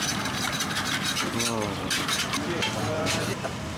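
Metal ladle clinking and scraping in a stainless-steel pot of stewed-meat broth as it is spooned into a plastic cup, a run of sharp clicks throughout. Brief voices in the background.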